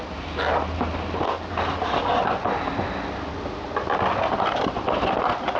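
Cardboard mouse box being handled and opened: irregular rustling, scraping and light clicks of the card flaps and tray, busiest in the last two seconds.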